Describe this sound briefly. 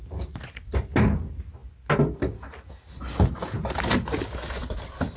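A string of clicks, knocks and several louder thunks from a Toyota Hilux pickup's tailgate being unlatched and lowered.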